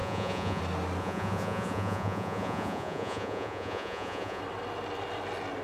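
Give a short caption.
Diesel engine and winch of a cable yarder running steadily under load while hauling a carriage and its load along the skyline.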